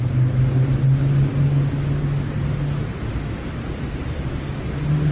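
A motor vehicle's engine hum, rising slowly in pitch as it accelerates, fading about three seconds in; a second rising engine hum starts near the end.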